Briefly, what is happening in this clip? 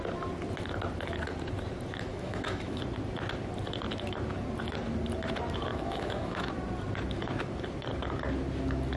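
Cairn terrier gnawing a deer antler chew.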